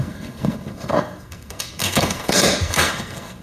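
Old vinyl boat-seat cover being cut and pulled loose by hand at the seat's edge: a series of sharp clicks and scrapes, the loudest about two and a half seconds in.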